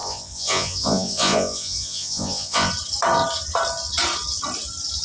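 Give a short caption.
Hot oil sizzling steadily in a wok as food fries.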